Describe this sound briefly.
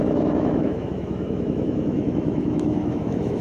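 Hollywood VFD Engine 72's fire engine siren wailing as it approaches.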